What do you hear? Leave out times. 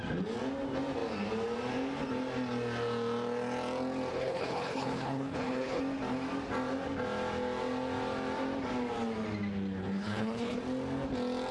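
Holden VN Commodore engine revving hard and held at high revs through a burnout, with the rear tyres spinning on the concrete.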